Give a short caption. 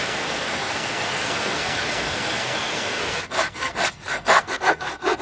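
Woodworking tool sounds in turn: a handheld electric circular saw running through wood.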